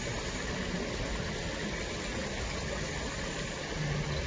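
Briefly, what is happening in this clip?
Steady rushing of running water, an even hiss with no distinct events, with a thin steady high-pitched band above it.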